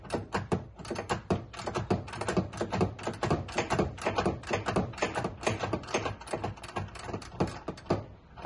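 Ratchet wrench clicking in quick strokes, several clicks a second, as a tight seatbelt mounting bolt is worked.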